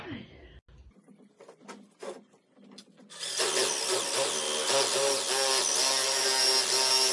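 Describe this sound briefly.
Cordless drill boring holes in a wooden board.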